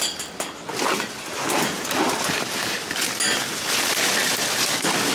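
Footsteps pushing through dense brush: leaves and branches rustling against the microphone, with irregular twig crackles and one sharp crack about three and a half seconds in.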